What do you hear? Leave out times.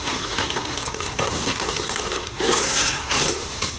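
Masking tape and plastic masking sheet being pulled and torn off, with a dense crinkling and crackling and sharp tearing snaps.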